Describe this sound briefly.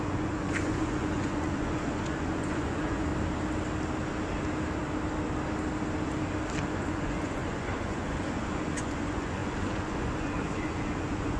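Steady outdoor background noise, a constant rushing like city traffic or a ventilation unit.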